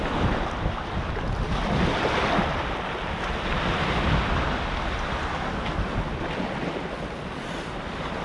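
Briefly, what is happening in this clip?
Wind buffeting the microphone over small waves washing onto a rocky shoreline: a steady rushing noise with a heavy low rumble.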